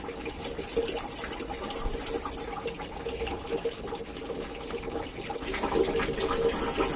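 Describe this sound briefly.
Water running from a tap and splashing over hands being washed with soap.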